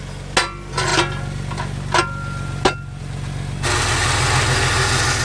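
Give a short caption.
A vehicle engine idling steadily.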